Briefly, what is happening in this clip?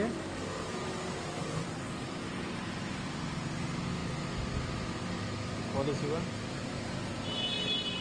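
Steady hum of an SKE three-motor semiautomatic glass beveling machine's electric motors running, with coolant water flowing.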